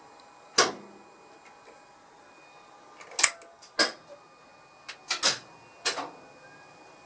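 Sharp clacks of rotary switches being turned on the driver's control desk of a class 451 electric unit during start-up. There are about seven clicks, some in quick pairs, with the loudest one about half a second in.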